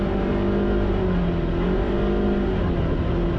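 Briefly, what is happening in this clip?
Vehicle engine running under way, its pitch holding level and dipping briefly several times as the throttle comes off and back on.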